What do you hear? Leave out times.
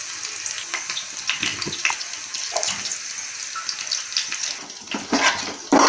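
Chicken pieces stirred in a steel pan.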